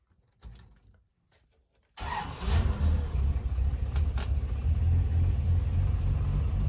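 Carburetted engine cold-starting with the choke pulled: after a short faint noise about half a second in, it fires about one and a half seconds in and keeps running steadily and loudly.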